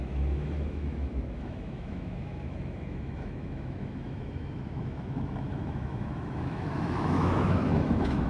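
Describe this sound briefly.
Tatra KT8D5 articulated tram passing close by across the junction's tracks, its wheels rumbling and clacking over the rail crossings.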